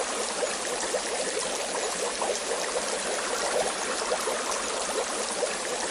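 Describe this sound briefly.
Bath water bubbling steadily.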